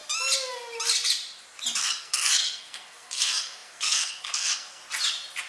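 Young lutino peach-faced lovebirds giving harsh, raspy squawks, about one to two calls a second.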